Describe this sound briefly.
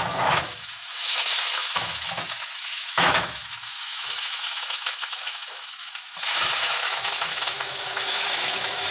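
Pancakes sizzling in a frying pan, with a few sharp knocks and scrapes of a spatula against the pan.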